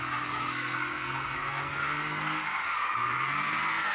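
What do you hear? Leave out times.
Car engine held at high revs while the tyres squeal in a burnout.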